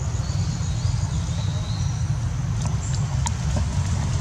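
Outdoor ambience: a steady high-pitched hum over a low rumble, with a few faint clicks a little past two and a half seconds in.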